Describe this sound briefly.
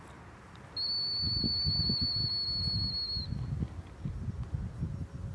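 Dog-training whistle.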